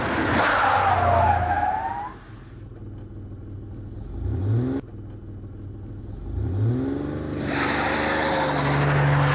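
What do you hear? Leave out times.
A BMW saloon driven hard round a bend, its tyres squealing in two long stretches.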